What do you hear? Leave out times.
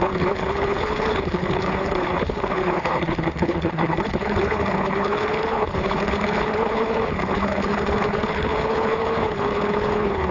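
MAC Minarelli 125cc two-stroke KZ shifter kart engine, heard from on board the kart at racing speed, its pitch repeatedly climbing as it revs out and falling back through the corners.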